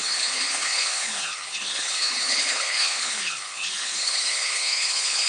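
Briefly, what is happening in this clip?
Small electric drill boring pilot holes through 4 mm MDF.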